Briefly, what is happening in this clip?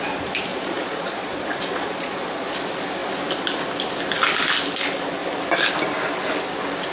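Close-up eating sounds: lettuce tacos being chewed and handled over a plate.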